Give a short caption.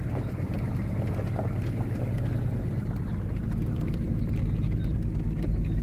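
GMC truck's 6.5-litre turbo-diesel V8 running at a steady pace as the truck drives along a dirt track, heard inside the cab as a low, even drone.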